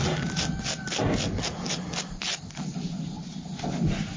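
A small stiff-bristled brush scrubbing dirt off a dug-up button in quick short strokes, about five a second, stopping about two and a half seconds in. There is a sharp knock at the start and a softer bump partway through.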